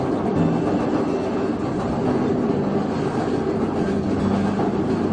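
Train running over a steel truss railway bridge, heard from on board: a steady rumble of wheels on the rails with some clickety-clack.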